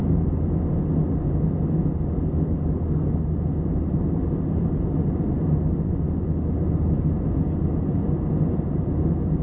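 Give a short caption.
Steady cabin drone of an Airbus A320 in cruise flight, heard from inside the cabin: an even, deep rumble of engine and airflow noise that holds without change.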